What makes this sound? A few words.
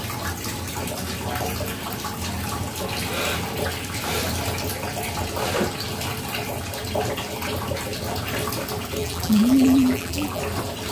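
water tap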